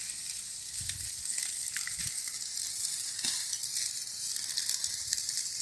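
Pork shashlik on skewers and in wire grill baskets sizzling over glowing charcoal as it browns: a steady sizzle with scattered small crackles.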